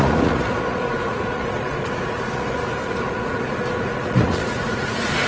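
Large log drum wood chipper running with a steady machine whine while scrap wood is dropped into its feed hopper. There is a single knock a little before the end, and the noise grows rougher toward the end.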